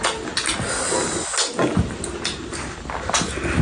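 Close-up eating sounds: fingers mixing biryani rice on a banana leaf, with scattered soft clicks and smacks of eating by hand.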